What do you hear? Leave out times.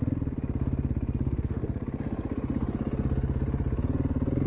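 Single-cylinder four-stroke dirt bike engine running while riding, its pitch rising and falling as the throttle opens and closes.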